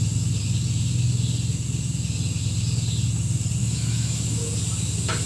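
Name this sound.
room noise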